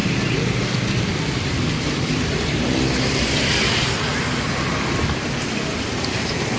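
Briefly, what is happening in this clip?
City street ambience.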